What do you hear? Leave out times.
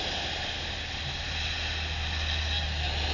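Gentle waves washing up on a sandy beach.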